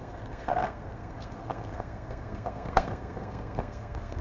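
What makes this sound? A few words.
Allen key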